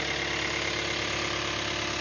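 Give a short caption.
Concrete pump running with a steady mechanical drone while it recirculates concrete through the hose line back into its own hopper.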